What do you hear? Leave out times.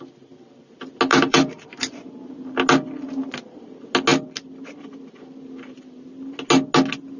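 A mallet striking a leather hole punch through vegetable-tanned leather.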